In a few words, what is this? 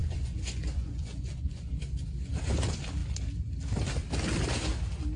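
chicken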